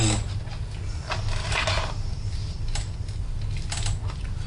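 Scattered light clicks and short rustles of a small earbud box and its packaging being handled and opened, over a low steady hum.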